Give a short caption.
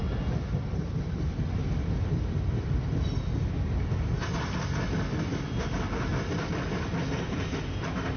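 CSX freight train passing.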